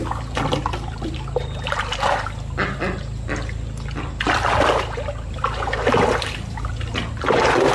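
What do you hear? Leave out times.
Water splashing and trickling in irregular bursts.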